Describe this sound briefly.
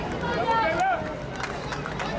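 Voices of players and onlookers shouting across an outdoor football pitch.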